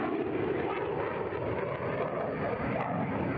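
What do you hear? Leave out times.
Lockheed Martin F-16V Viper fighter jet's engine noise in flight.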